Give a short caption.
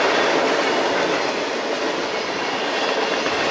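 Freight train cars rolling past: a steady rumble of steel wheels on rail.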